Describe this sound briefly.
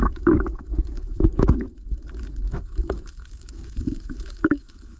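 Water sloshing and gurgling around a diver's camera at and below the surface, with a constant low rumble and many small knocks and clicks as the camera and catch bag are handled.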